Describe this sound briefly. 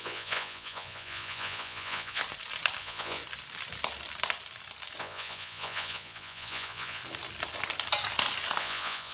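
Rice frying in a wok with a steady sizzle, while a metal spatula scrapes and knocks against the pan as the fried rice is stirred and turned.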